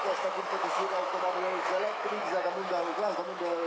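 A man commentating the race in French, talking steadily over the circuit's loudspeakers.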